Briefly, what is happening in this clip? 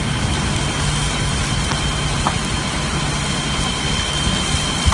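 Truck cab on fire, burning with a steady rushing noise and a few sharp crackles and pops, over a low steady drone and a thin steady high whine.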